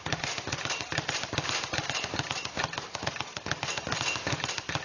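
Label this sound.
crackling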